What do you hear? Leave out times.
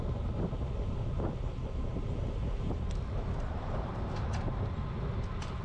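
Steady wind noise on the microphone of a camera riding along on a road bike, mixed with tyre noise on asphalt.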